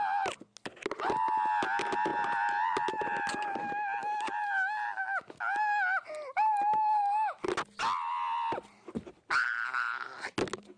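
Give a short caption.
A girl's loud, high-pitched wordless vocalising: long drawn-out squealing tones with a slightly wavering pitch, broken by shorter squeals, with sharp clicks and knocks scattered through.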